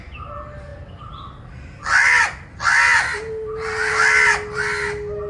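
Two male cats yowling at each other in a standoff: four loud, harsh screeching yowls come close together starting about two seconds in, with a low, steady moaning yowl held beneath them for about two seconds.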